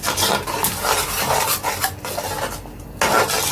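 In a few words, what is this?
stirring spoon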